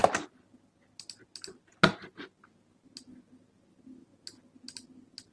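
Computer mouse clicks and keyboard key presses, a scattered run of sharp faint clicks with a couple of louder clusters, as text is copied and pasted between windows.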